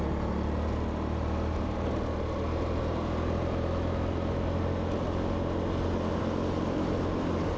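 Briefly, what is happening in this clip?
Honda scooter's engine running as it rides along a road, its pitch rising and falling with the throttle, over steady wind and road noise.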